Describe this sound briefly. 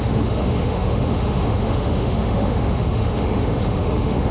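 Special train hauled by steam locomotive CT273 and diesel locomotive R123 running along: a steady engine drone and rumble.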